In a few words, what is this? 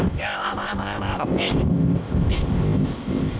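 wind, excavator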